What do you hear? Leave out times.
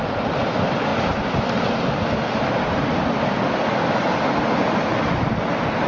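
Rushing whitewater of a rapid, a steady, even noise, with wind buffeting the microphone.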